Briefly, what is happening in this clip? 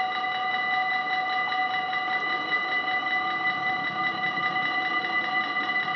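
Dutch level-crossing warning bell ringing rapidly and steadily in fast, even dings. It is the crossing's signal that it is closing for an approaching train, sounding while the barriers lower.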